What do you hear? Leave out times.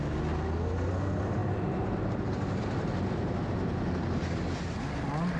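A vehicle's engine running while driving over a snowy track, its pitch rising and falling with the throttle, over a steady rush of wind and road noise.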